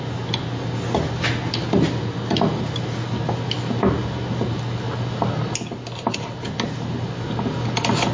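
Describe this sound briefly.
Pliers and a screwdriver clicking and clinking against the metal housing of a Hutchens air sander being taken apart, with sharp clicks at irregular intervals throughout.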